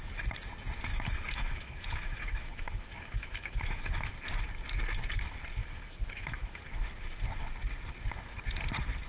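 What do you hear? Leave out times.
Downhill mountain bike descending a rough trail: a steady low rumble with frequent sharp clicks and knocks as the bike rattles over bumps and rocks.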